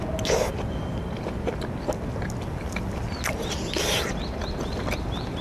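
A person chewing grilled pork with the mouth closed, with wet mouth clicks. In the second half a small bird chirps repeatedly in the background, a few times a second.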